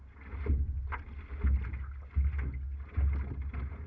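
Water lapping and splashing against a drifting paddleboard, picked up by the GoPro mounted on its nose, with wind buffeting the microphone in uneven low gusts.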